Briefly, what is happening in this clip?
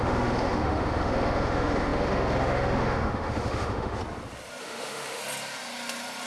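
Off-road vehicle engines working up a rough, steep trail section.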